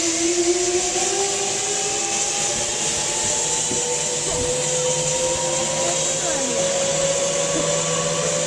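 Zipline trolley pulleys running along the steel cable, a whine that rises slowly and steadily in pitch as the riders pick up speed down the line.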